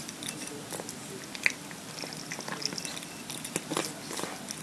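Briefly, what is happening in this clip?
A cat chewing and licking tuna from a bowl: faint, irregular small clicks and smacks.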